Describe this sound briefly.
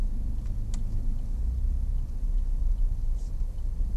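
Car engine and road rumble heard from inside the cabin as the car pulls away and drives slowly.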